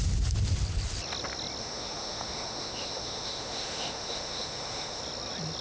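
Insects chirping in a steady high-pitched chorus, with a rapid pulsing trill under it. For about the first second, a low rumble with rustling comes before it.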